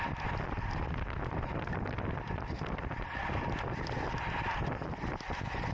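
Loud, steady wind buffeting the microphone of a road cyclist's action camera as the bike rolls at speed, a deep fluttering rush.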